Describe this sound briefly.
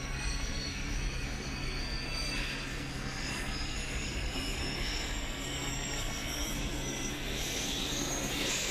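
Lockheed C-130J Super Hercules's Rolls-Royce AE 2100 turboprop engine spooling up.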